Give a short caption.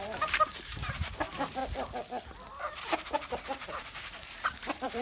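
A flock of aseel chickens clucking and calling while being fed grain, with many short, quick high calls throughout.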